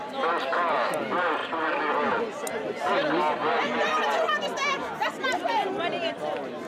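Overlapping chatter of several people talking at once close by, with laughter about three and a half seconds in.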